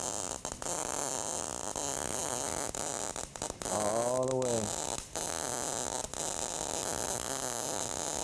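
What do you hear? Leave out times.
MIG (gas metal arc) welding arc crackling steadily as the gun weaves side to side across a wide gap, fusing a tacked-in ER70S-6 filler rod into the joint.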